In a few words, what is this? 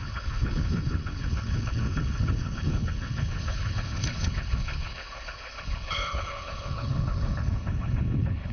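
wind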